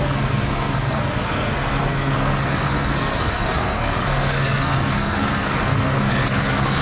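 Outdoor background ambience: a low hum that fades in and out, with faint, short, high chirps from about two and a half seconds in.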